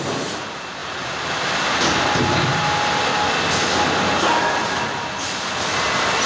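Cursal TROA Ø550 roller-fed optimizing cross-cut saw running: a steady rumble from the feed rollers and conveyors, broken by several sharp knocks as boards are fed, cut and pushed on.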